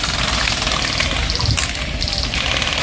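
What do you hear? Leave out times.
Airsoft guns firing across the field: scattered single sharp shots and short bursts of rapid clicking on full auto.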